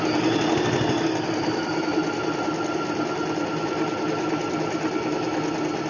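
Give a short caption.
Brother BX3000 sewing machine stitching a seam through a scrap of fabric.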